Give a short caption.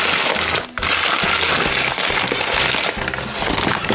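Crumpled paper leaflets, used as packing, rustling and crinkling as a hand digs through them to pull out an ice cream tub.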